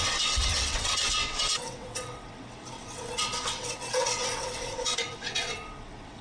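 Wire whisk scraping and tapping against the inside of a stainless steel pot as butter is whisked into a sauce to emulsify it. The whisking is fast and dense for the first couple of seconds, then slows to scattered strokes with the pot ringing faintly.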